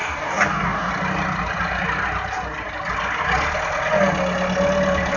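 Massey Ferguson 375 4WD tractor's diesel engine running under load as the front loader lifts and tips a bucket of straw. The engine note steps up twice, shortly after the start and about four seconds in, with a steady whine joining it just before the second step.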